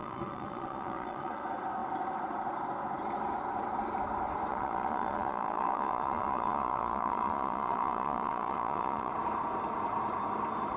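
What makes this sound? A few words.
motor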